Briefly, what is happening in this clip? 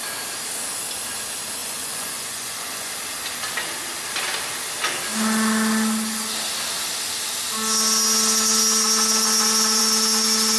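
Aluminum profile CNC drilling-milling machine at work: the spindle motor runs with a steady whine while the head travels along the bed.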